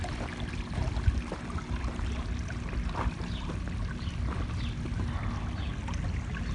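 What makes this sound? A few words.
fountain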